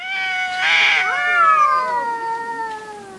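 Two domestic cats caterwauling at each other in a standoff: long, drawn-out yowls that slowly fall in pitch, two wails overlapping, with a harsher burst about half a second in. These are threat calls of cats squaring off to fight.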